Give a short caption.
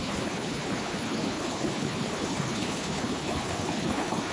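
Steady rush of hot-spring water pouring down the travertine terrace cascades, with bathers' voices mixed in.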